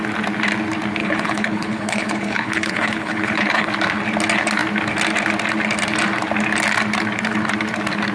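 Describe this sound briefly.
Laser-cut wooden marble machine running: steel ball bearings rolling and clattering along the wooden tracks, ramps and lifts in a dense stream of small clicks, over a steady whir from its drive gears.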